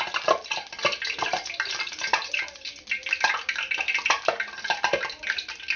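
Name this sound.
frying oil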